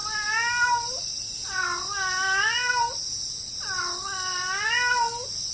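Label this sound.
porcupine, elk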